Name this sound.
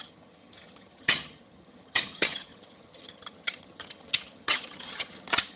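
drill rifle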